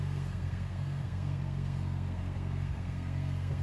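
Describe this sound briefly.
Honda CBR650R's inline-four engine idling steadily.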